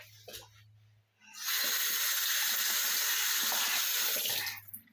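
Bathroom tap running water into the sink basin for about three seconds, starting about one and a half seconds in and shut off near the end, as foaming cleanser is rinsed off the face.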